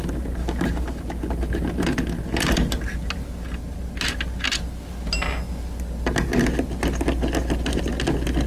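Hand screwdriver backing out the two drive-assembly screws on a Fleck 5800 water-softener control valve: scattered light clicks and scrapes of the bit and screws against the plastic valve body. A faint steady low hum runs underneath.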